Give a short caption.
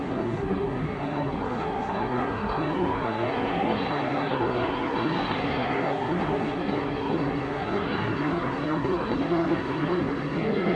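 A McDonnell Douglas MD-10-10F freighter's three General Electric CF6 turbofans running at approach power on final with the gear down: a steady jet drone with a faint thin whine, growing gradually louder as the plane draws near.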